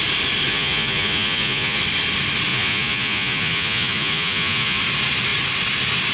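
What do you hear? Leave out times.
Steady jet whine and rushing noise from the parked Boeing 737-448.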